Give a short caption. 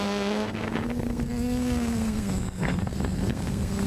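Camera drone's motors and propellers humming steadily.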